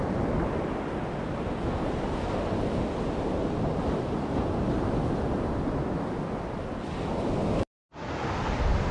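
Sea surf washing on a sandy beach, a steady rushing noise, with wind buffeting the microphone. A short silent gap comes about seven and a half seconds in, and after it the low wind rumble on the microphone is heavier.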